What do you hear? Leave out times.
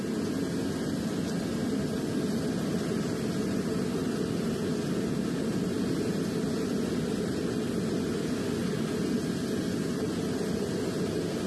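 Shop vacuum working as the air blower of a homemade forge, running steadily: a loud, even rush of air with a faint steady motor whine.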